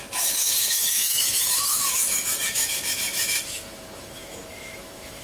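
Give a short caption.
Knife edge being stroked rapidly against a 600-grit sharpening stone, polishing the edge side to side.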